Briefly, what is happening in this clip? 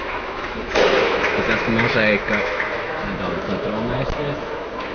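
Indistinct voices echoing in a large indoor sports hall over steady room noise.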